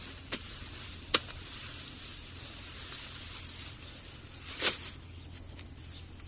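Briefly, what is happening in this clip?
Pearl millet stalks being cut and broken by hand in a standing crop: about a dozen irregular sharp cracks with rustling of leaves, over a steady high hiss.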